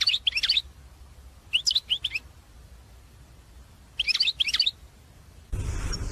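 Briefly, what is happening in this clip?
European goldfinches calling: a few separate short bursts of twittering chirps.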